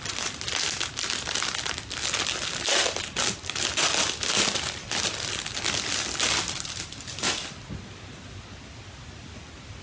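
Gift packaging crinkling and rustling as a small wrapped cloth item is unwrapped by hand, with a few louder crackles about two and a half to four and a half seconds in; the handling stops about seven and a half seconds in.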